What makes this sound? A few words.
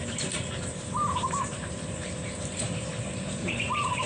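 dog and bird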